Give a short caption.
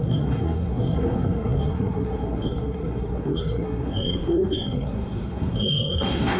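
Interior of a MAZ 105.465 articulated city bus: a steady low engine drone.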